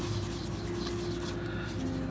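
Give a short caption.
Paper towel wet with nail polish remover rubbing back and forth over a pistol slide, a faint, steady scrubbing.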